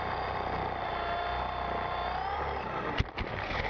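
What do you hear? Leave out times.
RC helicopter's motor and rotor whining steadily in low flight.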